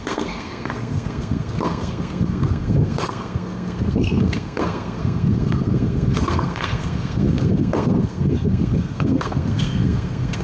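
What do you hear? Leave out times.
Tennis ball struck by racket in groundstroke rallies on a hard court.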